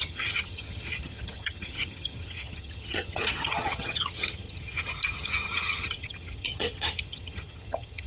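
Soft scattered clicks and brief rustles as biryani is scooped by hand from an aluminium pot, with a faint low hum underneath.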